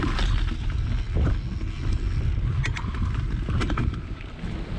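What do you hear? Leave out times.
Mountain bike ridden along a dirt trail: a steady low rumble of wind and tyres on the microphone, with scattered knocks and rattles as the bike goes over bumps.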